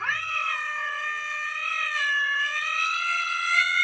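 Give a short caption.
Cat yowling at another cat in a standoff.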